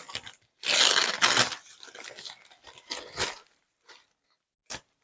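Packaging around an amaryllis bulb being torn and crinkled open by hand: three rough, crunching rustles, the longest and loudest about half a second in, tailing off into a couple of light clicks.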